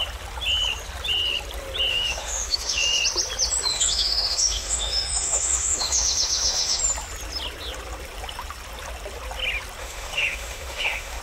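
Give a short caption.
Birdsong.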